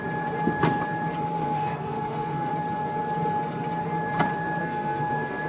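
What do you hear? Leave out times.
Running Sole treadmill: a steady motor whine and hum as the belt turns, with a few light clicks.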